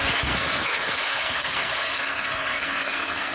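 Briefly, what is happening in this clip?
Electric demolition hammer (1500 W, 220 V, six-speed) running unloaded at a high speed setting.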